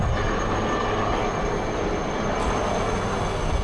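Helicopter flying overhead, giving a steady rotor and engine noise, with a brief low thump right at the start.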